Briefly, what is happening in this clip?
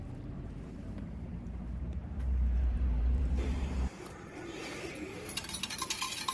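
Coin change machine paying out coins into its metal tray.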